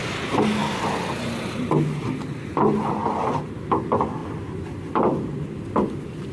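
A long-handled scraper scraping and knocking against a large jaggery-boiling pan, pushing the thick, finished cane-juice jaggery out into a wooden trough. There are about eight strokes, roughly one a second, at uneven spacing.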